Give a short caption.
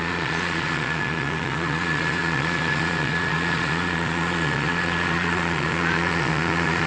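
Fendt 820 Vario tractor's six-cylinder diesel engine running steadily as it pulls a slurry tanker and injector across grassland, growing louder as it comes closer.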